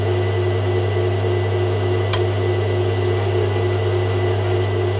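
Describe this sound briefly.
Lapidary cabbing machine running steadily, its motor humming as the water-fed grinding wheel spins.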